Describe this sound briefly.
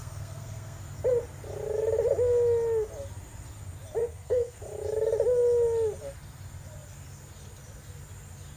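Tangerine-coloured puter (ringneck/Barbary) dove cooing: a short note.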